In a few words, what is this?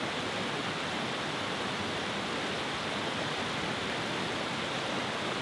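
stream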